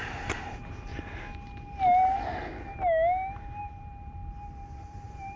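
Minelab GPX 6000 gold detector's steady, mid-pitched threshold tone, with two brief louder warbles where the pitch dips and recovers, about one and a half and two and a half seconds in.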